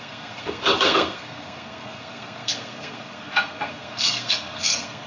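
Kitchen dishes and cutlery knocking and clinking: a short clatter about half a second in, then a few light clicks.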